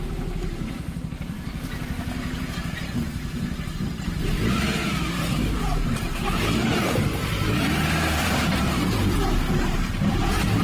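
Maruti Gypsy 4x4's engine running under load as it crawls over rocks and through shallow water, its tyres grinding on the stones. It gets louder about halfway through as the vehicle comes up close.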